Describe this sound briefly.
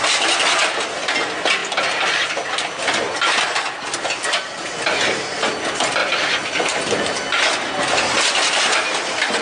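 Power strip automatic assembly machine running: a steady, dense clatter of many quick clicks and knocks from its mechanisms.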